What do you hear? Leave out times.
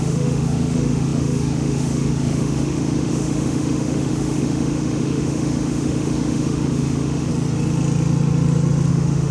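Cat purring steadily, close to the microphone, with a fast low rattle.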